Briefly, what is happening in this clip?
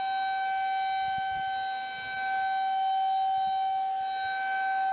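Federal Signal 2001-SRN rotating electromechanical warning siren sounding the steady Full Alert tone. The pitch holds constant while the loudness swells and dips slightly as the horn rotates.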